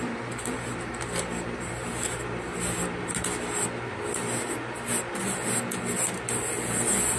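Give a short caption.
Plastic spoon scooping and scraping kinetic sand clay in a plastic tub: faint scraping with scattered clicks of the spoon against the tub.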